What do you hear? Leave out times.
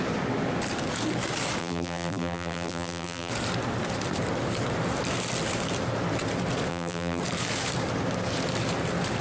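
Cake-factory machinery: steady clatter with scattered clicks and knocks.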